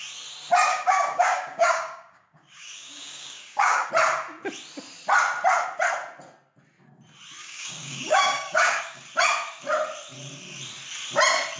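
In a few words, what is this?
dog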